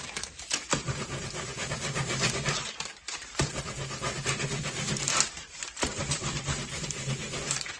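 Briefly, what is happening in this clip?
Baren rubbing over the back of a sheet of paper laid on an inked woodblock.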